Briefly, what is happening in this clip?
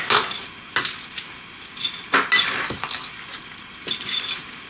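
Soft wet semolina dough being mixed in a glass bowl by hand and with a metal spoon: a low scraping and rubbing, broken by scattered sharp clinks of the spoon against the glass, a few ringing briefly.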